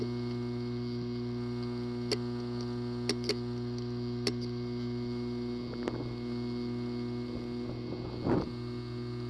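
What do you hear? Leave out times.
Recordings of hard drives with a physically damaged disk assembly. First a loud, steady buzz with a few sharp clicks.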